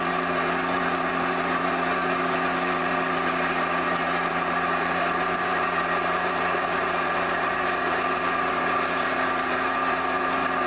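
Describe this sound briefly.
Steady running noise of pottery-workshop machinery.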